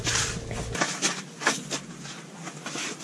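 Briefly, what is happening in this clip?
Close handling noise: jacket fabric rustling and scattered small clicks as hands work an ice-fishing rod and reel.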